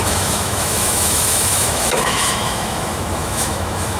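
Hammock fabric rustling as a person shifts and lies back in it, with one brief sharp sound about two seconds in.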